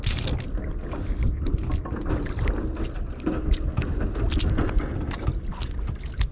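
Steady wind rumble on the microphone aboard a small boat, with scattered sharp clicks and knocks from handling the freshly landed catch.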